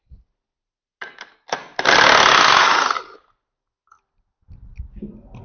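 An aerosol spray can hissing in one steady burst of a little over a second, cleaning oily timing-chain debris off an engine block. A few short clicks come just before it, and low handling knocks follow near the end.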